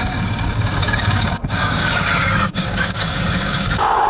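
Hand hacksaw cutting through the steel exhaust pipe to take off the muffler: steady back-and-forth rasping strokes, with two very short breaks.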